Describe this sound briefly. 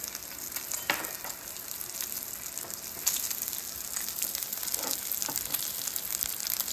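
Food frying in a pan, a steady sizzle.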